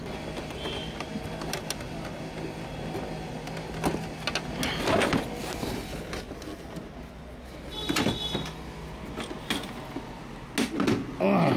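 Hands working the plastic casing and wiring of an opened HP ink tank printer that is switched off: scattered small clicks, with louder knocks and rattles about four and a half seconds in, about seven and a half seconds in, and several near the end, over a faint steady hum.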